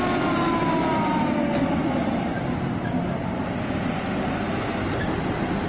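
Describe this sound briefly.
Fire truck siren winding down in one long falling wail over the truck's engine rumble and road noise.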